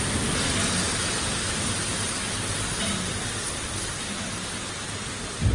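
Steady rain hissing, slowly fading, with the last of a low rumble dying away at the start and a sudden low rumble breaking in just before the end.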